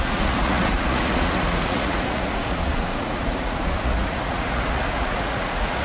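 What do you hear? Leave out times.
Typhoon wind and heavy surf: a steady roar of wind and breaking waves, with gusts buffeting the microphone in a low rumble.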